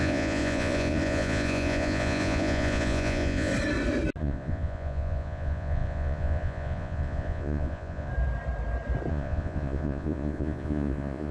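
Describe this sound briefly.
Double-stack intermodal freight train rolling past close by, a steady loud rumble of wheels on rail.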